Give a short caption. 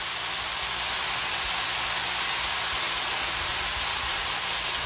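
Ground pork and chopped vegetables sizzling steadily in a frying pan under a dollop of gochujang.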